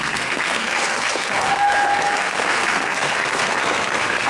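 Audience applauding steadily, with one short high-pitched cheer rising above it about two seconds in.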